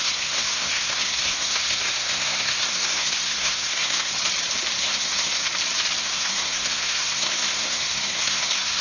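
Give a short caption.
Thin mountain waterfall pouring down a rock face and splashing onto stones and a shallow pool below: a steady, even hiss of falling water.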